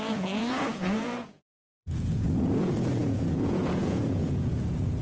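A car engine revving up and down as it pulls away, cut off suddenly after about a second and a half. After a brief silence, a louder, steady, deep engine rumble runs to the end.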